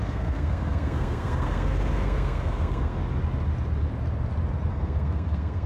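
City street traffic: cars driving past close by on the road next to the pavement, a steady rumble of engines and tyres.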